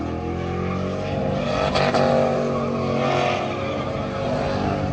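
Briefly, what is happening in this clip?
Truck engine revving hard over and over while driving through a mud pit.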